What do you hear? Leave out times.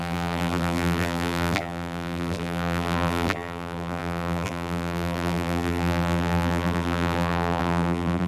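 Mee goreng noodles stir-frying in a large wok over a charcoal fire: steady sizzling and rushing noise, with the metal spatula scraping and knocking against the wok now and then.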